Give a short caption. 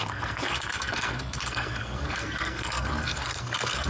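Irregular clicking and rattling over a low steady rumble.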